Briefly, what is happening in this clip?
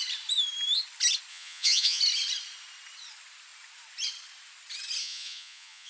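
Rusty-margined flycatcher calling.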